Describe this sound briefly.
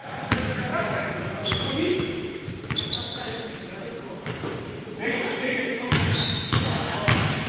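Basketball game on a hardwood gym floor: the ball bouncing repeatedly, sneakers squeaking in short high chirps, and players calling out.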